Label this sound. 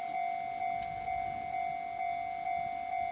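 crossing bell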